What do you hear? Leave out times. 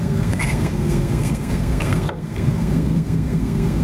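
Continuous thunder from a supercell thunderstorm: a loud, unbroken low rumble with no pauses between peals.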